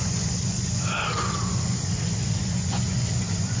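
Outdoor ambience: a steady high drone of insects over a low, steady hum, with one faint brief sound about a second in.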